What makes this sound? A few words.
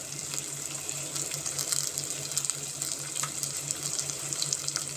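frying pan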